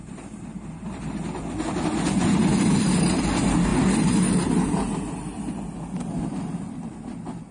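Koleje Dolnośląskie regional passenger railcar passing close by on the track: its engine and wheel-on-rail rumble grow louder, peak about two and a half to four and a half seconds in and fade as it moves away. A thin high whine sounds while it is closest.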